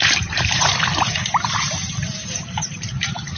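Shallow water in a flooded rice paddy splashing and trickling around feet wading through the muddy field, with many small splashes.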